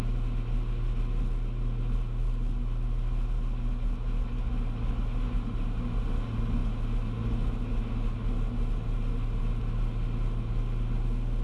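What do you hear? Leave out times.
A car driving along, its engine humming at a steady pitch for most of the stretch.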